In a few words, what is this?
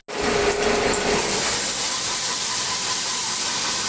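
machinery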